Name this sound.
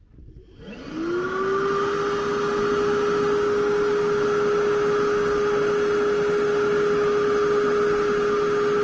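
wet/dry vacuum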